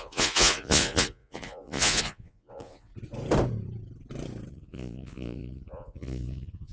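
Metal loading ramp clattering and banging as it is slid into a pickup truck's bed, with a heavy knock about three seconds in. After that, a Win 100 motorcycle's engine idles steadily, each beat distinct.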